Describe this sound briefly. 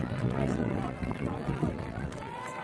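Many voices of spectators calling out and chattering at once, with runners' footsteps passing on the track.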